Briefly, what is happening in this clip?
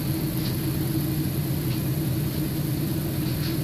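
KiHa 40 diesel railcar's engine idling steadily, heard from inside the passenger cabin.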